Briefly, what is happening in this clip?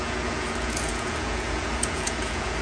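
Steady low background hum, with a few faint brief crinkles as the paper backing is peeled off small clear acrylic pieces.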